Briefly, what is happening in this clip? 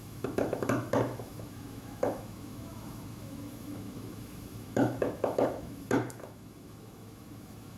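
Steel seal-carving knife cutting into the face of a stone seal: short scratchy strokes in quick clusters of several.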